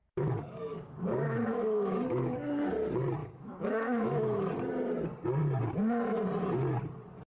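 Male lion roaring: a run of loud, deep roars, each one rising and falling in pitch. It starts a moment in and cuts off suddenly shortly before the end.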